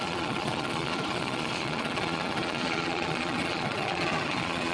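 Sonalika DI 745 tractor's three-cylinder diesel engine running steadily while the tractor drives, with a fast, even firing beat, heard from the driver's seat close to the exhaust stack.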